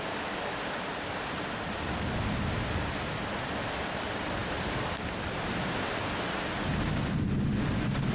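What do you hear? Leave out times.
Heavy rain in a strong wind: a steady hiss.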